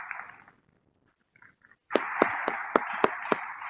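Audience applauding, heard thinly. A short patch of clapping fades out in the first second, and a fuller round with a few sharp individual claps starts about two seconds in.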